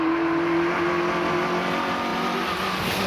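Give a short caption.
Citroën C2 VTS rally car's four-cylinder engine under hard acceleration as it approaches. The revs climb and hold high.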